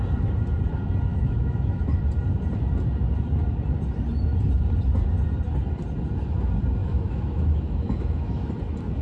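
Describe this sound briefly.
San Diego MTS light-rail trolleys rumbling past at a street crossing.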